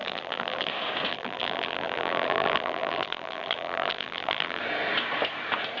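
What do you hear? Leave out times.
Household vacuum cleaner running steadily, with many short, sharp clicks and taps over it from a Labrador's claws on the wooden floor as it paws and nips at the vacuum.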